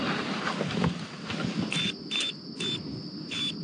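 Rustling of gear being handled inside a vehicle. About two seconds in a door latch clicks, and the vehicle's door-open chime beeps several times. A steady high insect trill comes in from outside once the door is open.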